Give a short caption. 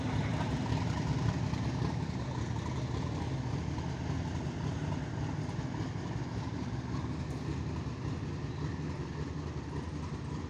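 Diesel locomotive engine running with a steady low drone as it hauls a goods train past.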